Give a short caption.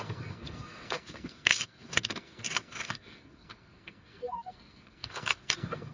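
Table saw running down after being switched off.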